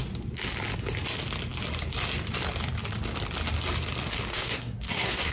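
Plastic packaging crinkling and rustling continuously as hands rummage through bubble wrap and handle a small item in a clear plastic bag, with a short lull near the end before a louder rustle.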